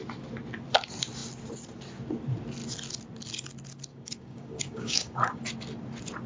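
Paper rustling as the pages of a paperback book are handled and leafed through, in a string of soft, crisp brushes and ticks.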